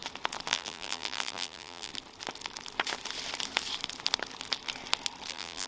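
Large open log bonfire crackling, with many irregular sharp pops and snaps from the burning wood.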